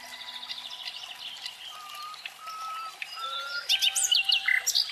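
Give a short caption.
Several birds chirping and singing.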